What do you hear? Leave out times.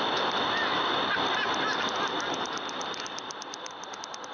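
California angle-winged katydid (Microcentrum californicum) calling.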